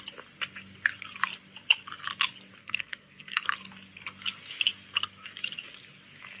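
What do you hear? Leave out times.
Close-miked chewing and crunching of crisp food, a dense irregular run of small crackles and bites, over a faint steady low hum.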